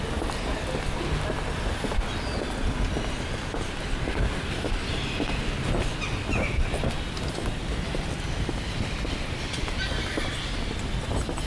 Van Woustraat, Amsterdam, Nederland - Oversteek momentje / Crossing moment
(description in English below)
Het is oppassen geblazen op de drukke van Woustraat. Deze straat steek je niet zomaar over, zeker niet met kinderen. Om aan de andere kant van de wijk te komen, kun je niet om dit oversteekmomentje heen. De rust keert vrij snel terug zodra dit punt gepasseerd is. Dan keert de rust weer terug.
You have to watch out while you are at the van Woustraat. This street you don't cross just at random, especially not with children. To get to the other part of the neighbourhood, you're forced to cross this street. The peace returns quite quickly once this point is passed and the tranquility of the neighbourhood returns.
Amsterdam, The Netherlands, 10 September